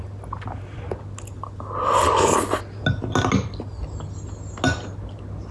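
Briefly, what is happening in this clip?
Close-up eating sounds: a person chewing and slurping spoonfuls of es teler, an iced fruit dessert in coconut milk, with many short sharp clicks of a metal spoon against a ceramic bowl.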